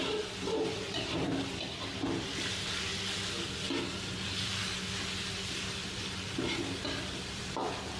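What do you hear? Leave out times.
Diced chicken and shrimp sizzling in an aluminium wok, with a metal spatula scraping and clacking against the pan as the food is stir-fried.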